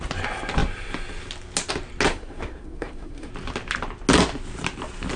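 Paper gift bag and tissue paper rustling and crinkling as a present is unwrapped, with a few sharp crackles, the loudest near the end.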